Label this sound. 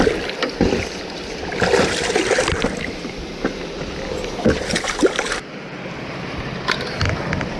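fish splashing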